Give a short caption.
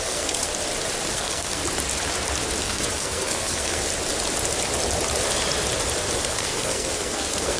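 Waterfall: a steady rush of falling water with a fine, rain-like patter of splashing drops.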